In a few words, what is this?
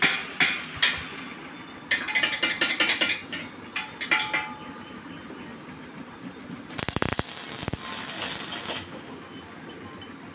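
hammer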